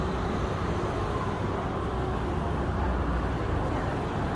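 Steady street traffic noise: the low, even rumble of motor scooters and cars going by.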